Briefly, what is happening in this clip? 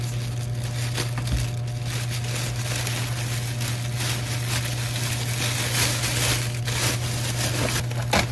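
Crinkling and rustling with scattered sharp clicks and knocks, typical of kitchen prep such as packaging being handled, over a steady low hum.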